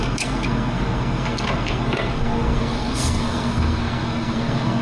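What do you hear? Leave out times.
A motorcycle front fender being worked into place between the fork legs.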